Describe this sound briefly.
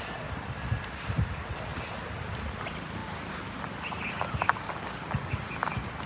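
Insects calling in the open air.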